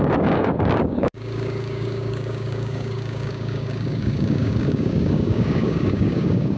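Wind buffeting the microphone, cut off abruptly about a second in, followed by a motorcycle engine running steadily while riding, with wind and road rush. The engine's hum fades into the wind and road noise about halfway through.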